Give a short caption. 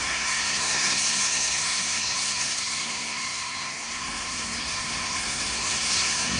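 Hunslet Austerity saddle-tank steam locomotive starting its train with the cylinder drain cocks open: a steady hiss of escaping steam.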